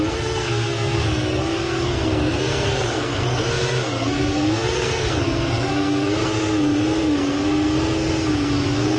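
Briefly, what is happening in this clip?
A 6-inch FPV quadcopter's Konasty 1739KV brushless motors and Azure 6145 props whine as heard from the onboard camera. The pitch rises and falls constantly with the throttle, over a low rumble of wind on the microphone.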